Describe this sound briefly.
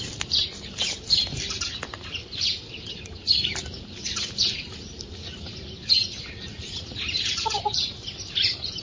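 Eurasian tree sparrows chirping busily in a steady stream of short, high chirps, with hens clucking softly now and then.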